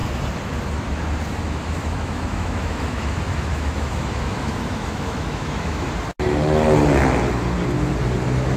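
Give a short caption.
Steady ambient rumble with a low hum, like city traffic noise.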